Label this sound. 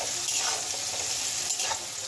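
frying onion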